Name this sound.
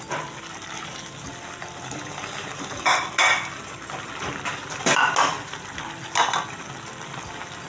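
frying pan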